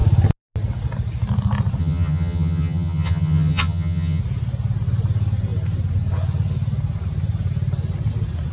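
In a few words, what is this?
insects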